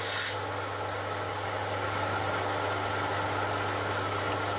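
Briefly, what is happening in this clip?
Turning gouge cutting a spinning wooden blank on a wood lathe.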